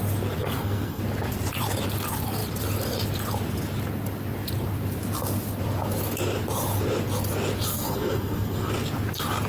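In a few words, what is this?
ice eating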